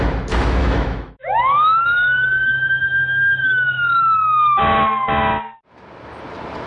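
Fire engine siren winding up from low to high, then slowly winding down, over a low engine hum, with two short air-horn blasts near the end. It is preceded by heavy drum hits and followed by a steady rushing noise.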